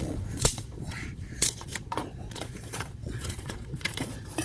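Dry twigs being snapped by hand: a string of short, sharp snaps, the loudest about half a second and one and a half seconds in.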